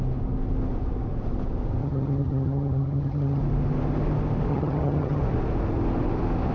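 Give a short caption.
Mazda MX-5's four-cylinder engine heard from inside the cabin under hard acceleration.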